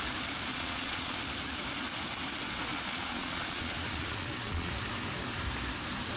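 Steady rushing noise of water, with a few soft low thumps in the second half.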